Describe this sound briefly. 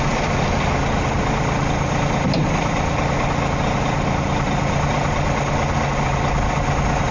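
IVECO Stralis 320 truck's diesel engine idling steadily.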